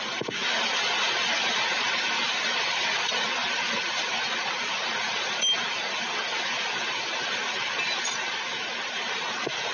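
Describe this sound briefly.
Old engine oil draining from a Bajaj DTS-i motorcycle engine's sump drain hole into a steel bowl: a steady trickling hiss.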